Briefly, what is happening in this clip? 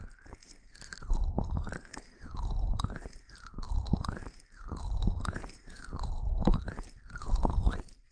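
Hands rubbing and stroking the ear pieces of a binaural ASMR microphone right at the mic.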